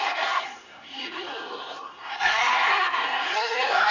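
A crowd of children shouting and cheering together, their voices overlapping in loud bursts that swell louder about two and a half seconds in.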